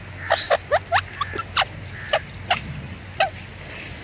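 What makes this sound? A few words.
parakeet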